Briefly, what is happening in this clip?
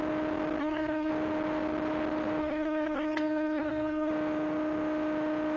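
The AXN Floater Jet's electric pusher motor and propeller give a steady whine in flight.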